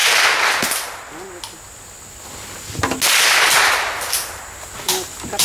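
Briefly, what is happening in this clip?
Rifle shots, about fifteen at uneven intervals, sometimes two in quick succession.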